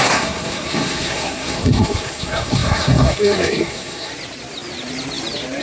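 Small birds chirping, many short high calls repeating steadily. There is a short breathy rush at the start, and low thumps come about two seconds in (the loudest) and again about a second later.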